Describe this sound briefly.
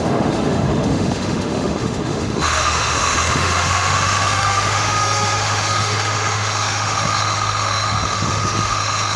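Swaraj 735 tractor's three-cylinder diesel engine running steadily as it pulls a puddling leveler through a flooded paddy.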